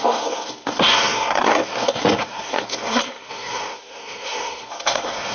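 Gear being handled around an inflatable boat: a run of irregular knocks, clicks and rustles.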